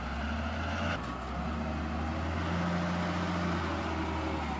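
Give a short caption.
Caterpillar 950F wheel loader's diesel engine working hard through a truck-loading cycle.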